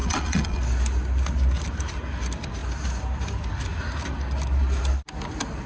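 Small metallic clicks of a wrench tightening a car battery's positive terminal clamp, with one sharper click early on, over a steady low rumble that cuts off abruptly about five seconds in.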